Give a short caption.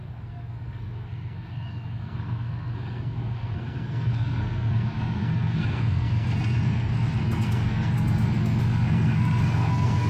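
GEU-40 diesel-electric locomotive hauling a passenger train, its engine's low rumble growing steadily louder as it approaches and draws alongside.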